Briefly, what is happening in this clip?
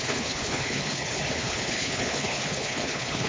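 Small petrol engine running steadily, driving a dry coffee huller and its blower fan while it hulls dried coffee beans.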